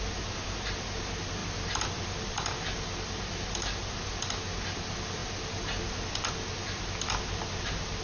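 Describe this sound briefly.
Computer mouse clicking.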